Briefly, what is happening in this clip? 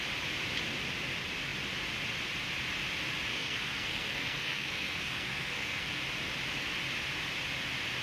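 Boeing 777 flight-deck noise on final approach.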